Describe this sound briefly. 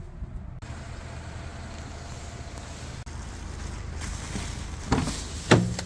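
A parked car's engine left idling steadily to keep it warm, heard as a low hum. A few sharp knocks and a short rustle come later on.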